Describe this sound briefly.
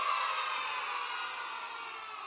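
A crowd of children cheering and shouting together.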